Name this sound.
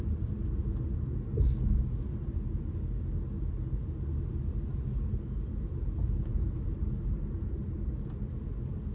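car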